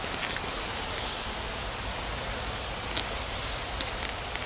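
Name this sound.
insects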